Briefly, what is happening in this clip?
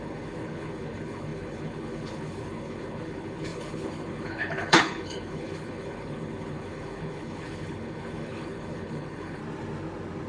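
A steady low hum with a few faint crackles from the egg-in-toast frying in butter in the pan.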